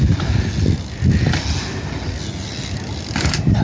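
A BMX bike coming over packed-dirt jumps: tyre and chain noise with some mechanical clicking from the bike, and a few short sharp knocks near the end as it hits the jump.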